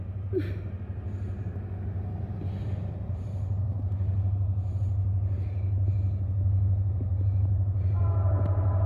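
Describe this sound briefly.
Railroad crossing bell ringing in a steady rhythm while the crossing gates lower, over a low rumble that slowly grows louder.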